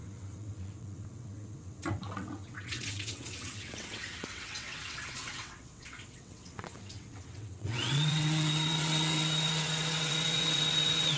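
An M7 railcar washbasin's sensor faucet runs water into the sink for a few seconds. Then the built-in hand dryer's blower starts with a steady high whine and runs for about three and a half seconds before spinning down with a falling pitch.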